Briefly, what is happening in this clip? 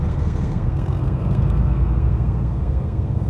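Engine hum and road rumble of a moving road vehicle, heard from inside the cabin.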